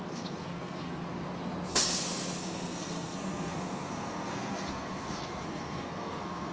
Buses leaving a city bus station and the sound of air brakes on a breezy day